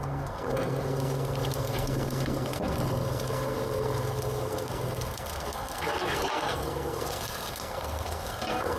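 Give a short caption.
Beef rib steak sizzling on a charcoal grill's grate.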